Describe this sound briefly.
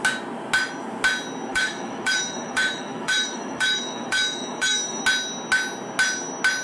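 Hand hammer striking a red-hot katana blade on a steel anvil, forging the blade's bevels.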